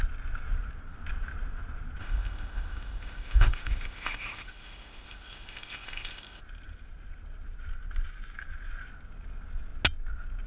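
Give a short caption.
Mountain bike running fast down a dirt singletrack, filmed from the rider's helmet.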